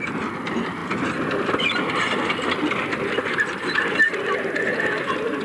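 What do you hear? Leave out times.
1929 Kerr Stuart industrial steam locomotive No 4185 running past close by with its train, a steady clatter of many small clicks from the wheels on the track.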